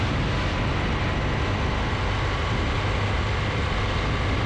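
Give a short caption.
Heavy, steady wind noise on the microphone of a BMW R1200GS Adventure motorcycle on the move, with the bike's boxer-twin engine running underneath.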